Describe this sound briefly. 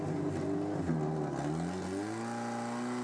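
Portable fire pump's engine running at high revs.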